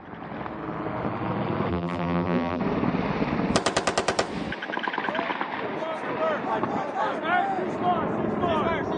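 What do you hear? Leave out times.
Machine-gun fire in rapid bursts.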